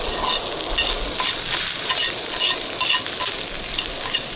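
Hash browns and sausage frying in a cast-iron skillet, sizzling steadily, while a metal fork stirs them and clinks and scrapes against the pan every half second or so.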